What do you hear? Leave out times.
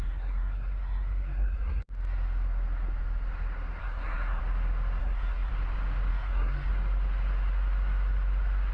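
Diesel engine of a Mitsubishi Fuso truck running while driving, heard from inside the cab, with a steady low rumble and road noise.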